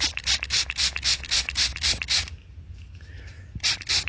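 Gloved fingertip rubbing soil off a small lead token held in the palm: quick scraping strokes, about four a second, that stop about two and a half seconds in and start again near the end.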